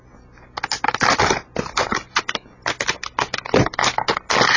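Plastic toy packaging being opened and handled: irregular sharp clicks and crackles with short crinkling rustles, starting about a second in.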